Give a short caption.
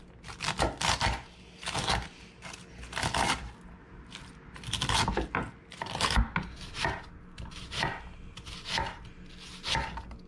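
Chef's knife slicing an onion on a wooden cutting board.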